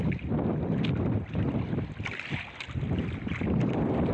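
Heavy, uneven wind rumble on the microphone, with water lapping and slapping against the hull of a wooden outrigger boat and a few small knocks.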